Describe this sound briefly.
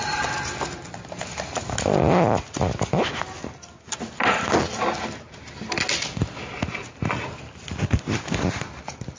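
Hands handling a thermocol (polystyrene) flower while winding satin ribbon round its stem: soft crinkling and rubbing with scattered small clicks.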